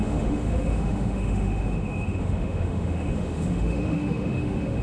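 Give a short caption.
A U-Haul moving truck's engine running, heard inside the cab as a steady low rumble with a faint, steady high whine above it.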